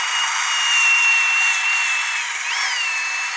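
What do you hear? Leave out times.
Milwaukee Fuel cordless drill spinning a wire wheel brush against a rusty wheel hub face, scrubbing off corrosion: a steady motor whine with a scratching hiss.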